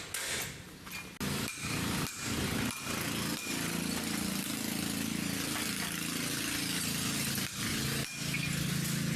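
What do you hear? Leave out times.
Metal being struck with a hammer.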